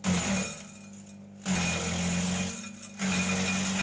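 Electric-motor shredder chopping gliricidia branches: three loud crunching bursts of about a second each as stems are fed into the blades, over the motor's steady hum.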